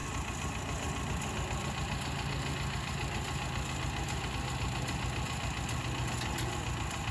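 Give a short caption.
Compact farm tractor's engine running steadily with a rapid, even chug, as the tractor carries a log on its 3-point hitch pallet fork.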